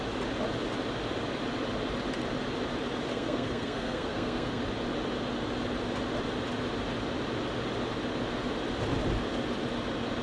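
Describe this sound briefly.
Steady engine and road noise heard inside a moving car's cabin.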